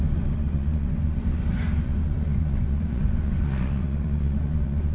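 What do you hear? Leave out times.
Steady low rumble of tyre and engine noise inside a car cabin while driving on a highway.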